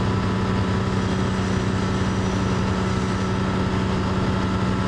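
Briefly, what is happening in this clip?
Diesel train's engine running steadily with a constant hum and whine, heard from inside the train as it rolls slowly along a station platform.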